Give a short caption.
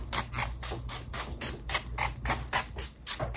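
Glass perfume atomizer being spritzed over and over.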